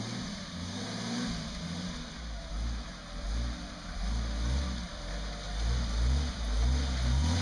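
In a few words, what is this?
jeep engine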